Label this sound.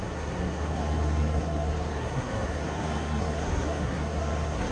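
machinery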